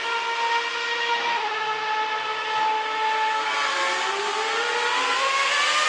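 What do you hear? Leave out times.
Formula 1 cars' 2.4-litre V8 engines.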